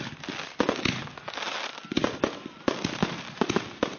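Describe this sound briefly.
Fireworks display.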